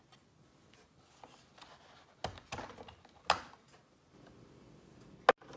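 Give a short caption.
Small plastic clicks, taps and scrapes of hands and a screwdriver working the timer knob and dial of a washing machine control panel, with a few sharper snaps standing out.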